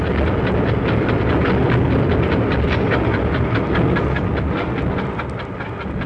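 Diesel-electric locomotive running at speed, heard from the cab: a steady low rumble with a rapid, even clicking of wheels over the rail joints.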